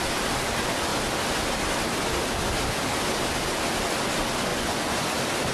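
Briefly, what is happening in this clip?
Steady, even rushing of flowing water from a rocky mountain stream, with no change in level.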